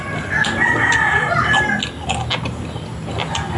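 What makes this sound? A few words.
rooster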